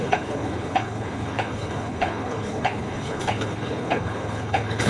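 Bus turn-signal relay ticking steadily, about three clicks a second, over a low engine idle. Near the end a short, loud hiss of air cuts in.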